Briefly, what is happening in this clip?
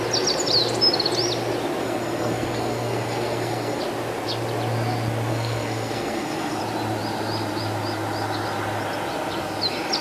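Outdoor ambience.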